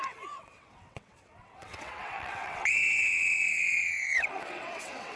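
A referee's whistle giving one long, loud, steady blast about two and a half seconds in, lasting about a second and a half, blown to stop play.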